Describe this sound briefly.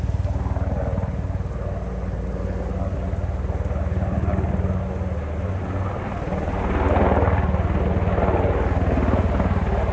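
Military helicopter flying past, its rotor beating steadily and low.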